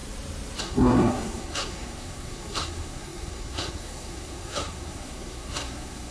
5min-kleinerRaum-lauteUhr
5 minutes in a small room within a load clock is ticking. Somewhere in the middle there is a soft crack.
watch, ticking, indoor, quiet, clock